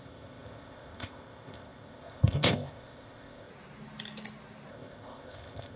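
A bamboo cake dowel being cut: a sharp click about half a second in, then a loud snap with a dull knock about two seconds in as the stick is cut through, followed by a few lighter clicks and taps.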